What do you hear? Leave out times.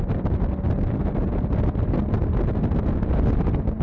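Mazda MX-5 engine running at track speed under loud wind buffeting on the microphone.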